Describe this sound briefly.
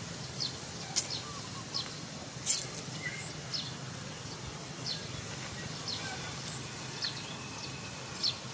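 Outdoor ambience: small birds chirping on and off over a steady low hum.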